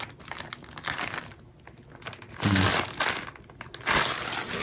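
Plastic packaging crinkling and rustling in three bursts, about a second in, near the middle and near the end, as the contents of a box are handled.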